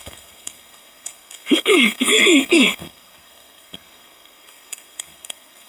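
Cat chewing raw whole prey, a rat pup, out of a bowl: faint, scattered clicks. About two seconds in, a loud voice breaks in for about a second and a half, in three short parts that each fall in pitch.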